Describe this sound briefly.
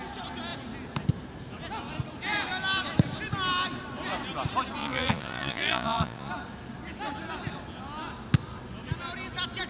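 Footballs being kicked during a training drill: several sharp thuds at irregular intervals, with men shouting to each other throughout.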